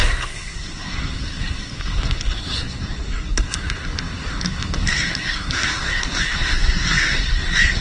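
A sudden loud swish at the start as the cast is made, then low wind rumble on the microphone and water lapping. From about four and a half seconds in, the steady whir of a spinning reel being cranked to retrieve a wobbler.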